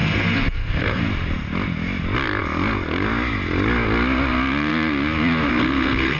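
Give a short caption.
Motocross bike engine revving up and down as the rider accelerates and backs off along the track.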